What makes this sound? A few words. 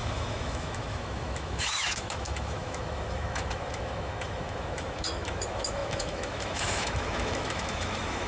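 truck engine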